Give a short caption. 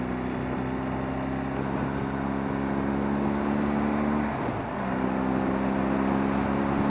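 Motorcycle engine pulling under throttle, its pitch rising slowly.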